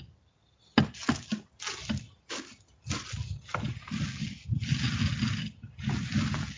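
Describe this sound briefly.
Paint roller rolling thick white waterproofing coating onto plywood, a sticky crackling that comes in irregular strokes.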